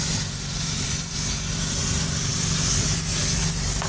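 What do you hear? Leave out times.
Gravity-feed air spray gun hissing steadily as it sprays primer surfacer.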